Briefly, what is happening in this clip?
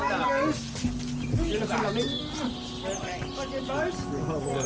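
Indistinct chatter of several people talking and greeting one another.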